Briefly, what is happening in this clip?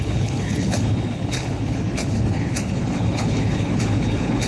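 A steady low engine rumble.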